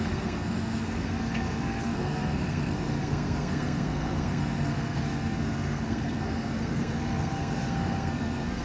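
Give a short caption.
Cabin sound of a MAN Lion's Classic city bus with a CNG engine, creeping forward: the engine's steady low drone with a steady whine over it from the rear differential, which is noisy.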